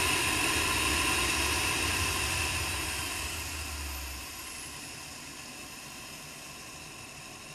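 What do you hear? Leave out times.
Radio-controlled scale Hughes 500E helicopter hovering and touching down on its pad: a steady high whine over a low rotor beat.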